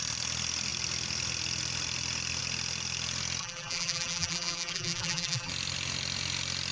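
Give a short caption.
Farm tractor's diesel engine running continuously under load as a rear wheel digs into soft ploughed soil.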